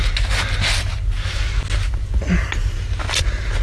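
Close-up rustling and scraping of a gloved hand and loose dirt against the phone, over a steady low rumble of handling or wind on the microphone, with one sharp click about three and a half seconds in.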